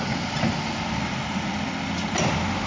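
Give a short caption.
Komatsu hydraulic excavator's diesel engine running steadily as it digs and swings soil into a dump truck.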